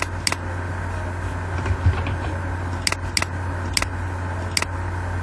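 Computer mouse clicking: six sharp clicks, two quick pairs and then two single clicks, over a steady low hum.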